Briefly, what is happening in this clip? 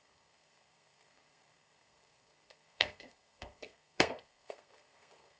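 Hands kneading glutinous rice dough in a wooden bowl: scattered soft knocks and taps of hands and dough against the wood.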